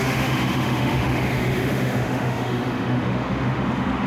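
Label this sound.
vehicle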